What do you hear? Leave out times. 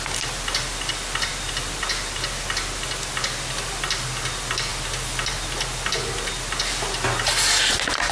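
Serviced 1960s Hermle mechanical mantel clock ticking steadily.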